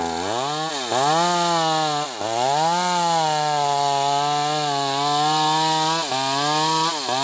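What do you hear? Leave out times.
VTS MS 381 two-stroke chainsaw ripping an acacia log lengthwise, the engine at high revs under load.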